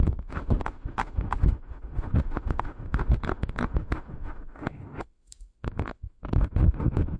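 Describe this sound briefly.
Syringe needles scratching and poking into the foam windscreens of a Tascam DR-40X recorder's microphones, heard very close as a dense, rapid crackly scratching.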